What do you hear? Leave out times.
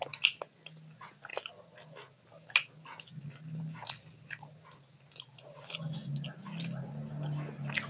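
Eating by hand close to a clip-on microphone: fingers mixing rice and curry on a metal plate.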